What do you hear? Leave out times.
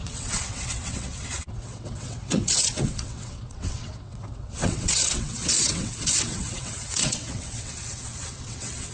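Ratchet wrench with a 14 mm socket working on the rear brake caliper bolts: irregular short bursts of ratcheting and metallic clicks.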